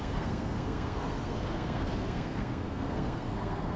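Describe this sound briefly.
Wind rushing over the camera microphone of a moving bicycle, with steady road and traffic rumble underneath.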